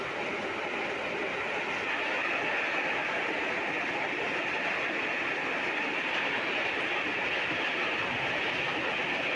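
Freight train's wagons rolling past at speed without stopping, covered wagons followed by empty flat wagons: a loud, steady rolling noise of steel wheels on the rails.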